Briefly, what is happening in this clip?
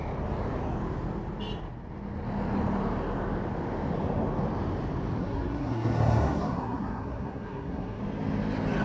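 Roadside traffic: motorcycles and cars passing by, their engine sounds swelling and fading.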